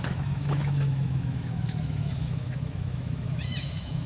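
A few short, high-pitched animal squeaks, one about a second in and a quick cluster near the end, over a steady low hum.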